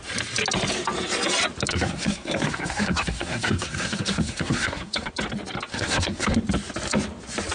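Irregular clicks, taps and scrapes of hands handling plastic dashboard parts while fitting a small tweeter speaker into its mount.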